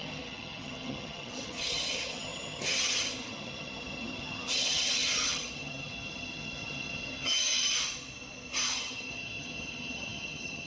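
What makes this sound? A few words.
train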